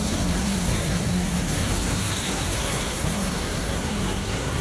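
Steady vehicle engine hum and road noise heard from inside a moving vehicle's cabin.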